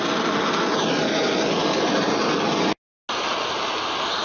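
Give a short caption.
Gas torch flame hissing steadily as it heats a steel joint for brazing.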